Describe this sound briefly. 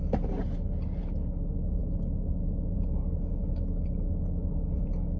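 A person chewing and biting a snack, with small crunches and mouth clicks, over a steady low hum in a car cabin.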